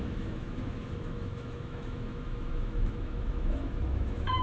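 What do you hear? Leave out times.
Otis traction elevator heard from inside the car.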